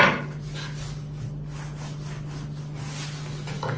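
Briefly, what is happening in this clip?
Long, thin wooden rolling pin (oklava) rolling and rubbing over soft, floured yeast dough on a wooden table, with a dozen or so light knocks scattered through it.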